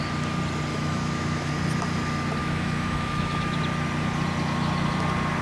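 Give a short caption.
An engine running steadily with a low, even hum and a faint steady whine above it.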